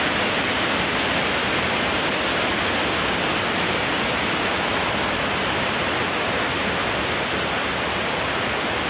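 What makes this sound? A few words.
wind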